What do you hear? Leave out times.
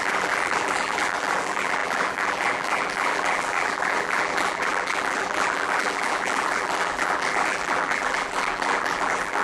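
Audience applauding.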